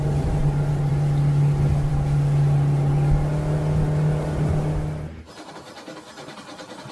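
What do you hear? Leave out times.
A small battery-powered toy motor humming steadily.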